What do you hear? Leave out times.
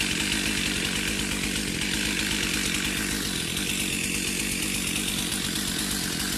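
Chainsaw pull-started.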